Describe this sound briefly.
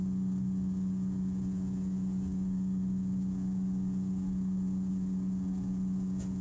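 Evinrude E-TEC 115 two-stroke outboard running at a steady high cruising speed, a loud even drone that holds one pitch throughout, over a rough rush of wind and water.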